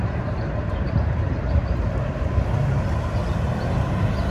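Steady low rumble of a minivan's engine and tyres as it drives over the railroad crossing.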